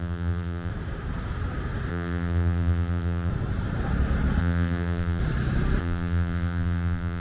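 City street traffic heard from a rolling rickshaw: car and motor scooter engines running close ahead, over steady road noise. A low rumble swells around the middle.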